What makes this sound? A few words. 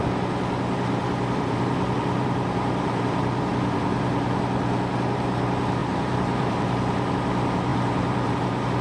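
boat engine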